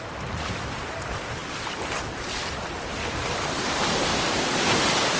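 Small waves breaking and foamy surf washing up the sand, swelling to its loudest about three and a half to four and a half seconds in, with wind buffeting the microphone.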